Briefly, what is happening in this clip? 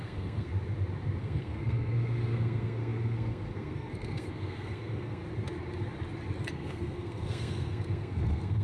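Car cabin noise while driving in city traffic: a steady low rumble of engine and road.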